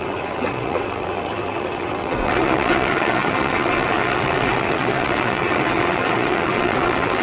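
TOS W100A horizontal boring machine running under power, with a steady machine hum that gets louder about two and a half seconds in as its rotary table starts turning, then holds steady while the table keeps rotating.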